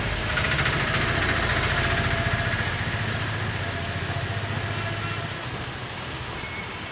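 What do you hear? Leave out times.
Heavy rain falling steadily.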